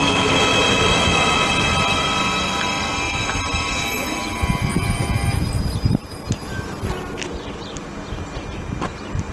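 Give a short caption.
Electric multiple unit passing through the station at speed.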